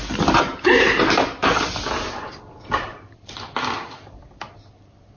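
Low talk early on, then a few light separate knocks and handling sounds of objects being moved about on a table.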